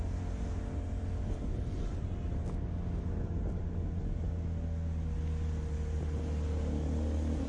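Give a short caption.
Vehicle driving on a road: engine running steadily under a low rumble of road noise.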